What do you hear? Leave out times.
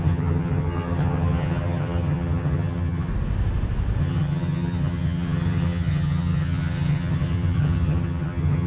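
Rusi Cyclone 400S motorcycle being ridden in traffic: its engine runs with a low rumble that swells and eases several times as the throttle changes, over steady road noise.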